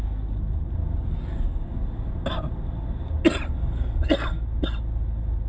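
A person coughing four times in short bursts in the second half, over the steady low drone of a car's engine and tyres heard from inside the cabin.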